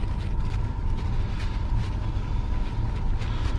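Steady low mechanical rumble with a faint constant hum over it, and a few light rubbing strokes.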